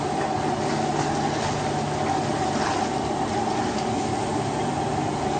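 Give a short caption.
Steady roar of a large gas burner under a wide pan of boiling saffron water and rice, with a constant whine running through it. A few short metal clinks of the ladle against the pan.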